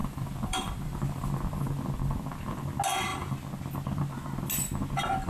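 A steel spoon clinks against a metal pot as the watery dal is stirred: a few sharp clinks, the loudest about three seconds in, over a low steady hum.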